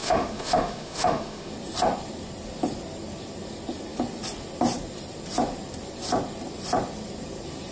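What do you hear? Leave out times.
Knife chopping food on a cutting board.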